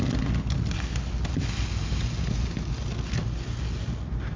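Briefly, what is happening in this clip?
Soapy sponge being squeezed and worked in a thick, foamy paste of soaked soap, cleaner and baking soda: wet squishing with many small crackling pops.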